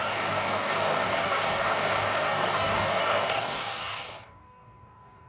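2005 Jeep Liberty's 3.7-litre V6 running, with a grindy, rattly noise from the alternator pulley: bad bearings in the alternator. About four seconds in the sound drops off sharply, leaving only a faint low hum.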